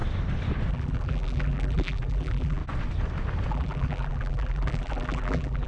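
Mountain bike riding down a dirt trail: a steady low rumble of wind on the microphone, with frequent short knocks and rattles as the bike goes over bumps.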